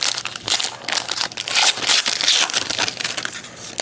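Foil wrapper of a 2011 Panini Prestige football card pack crinkling in the hands as the pack is opened and the cards are pulled out, in dense irregular crackles that die down near the end.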